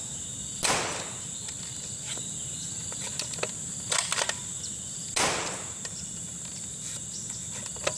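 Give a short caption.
Plastic toy blaster being fired repeatedly.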